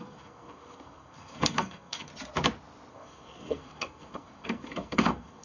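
Plastic rear bumper hitch cover being pressed up into place by hand: a handful of irregular sharp plastic clicks and knocks as its tabs and retaining clips seat, the loudest about four and a half seconds in.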